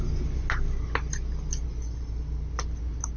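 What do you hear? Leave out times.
Silicone pop-it fidget toy's bubbles being pushed in one at a time with a finger, giving short sharp pops at an uneven pace, about a dozen in all. Under them is a low steady hum.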